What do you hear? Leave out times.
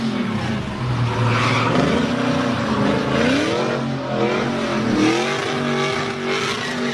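Pontiac Firebird's engine revving hard and bouncing off its rev limiter during a smoky drift burnout.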